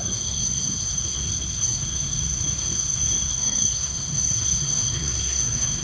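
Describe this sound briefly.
Steady chorus of insects, several high-pitched even whines sounding at once without a break, over a low steady rumble.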